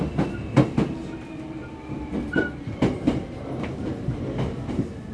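Hankyu 5300 series electric commuter train running, heard from inside the car: a steady rumble with irregular sharp clicks of the wheels over rail joints.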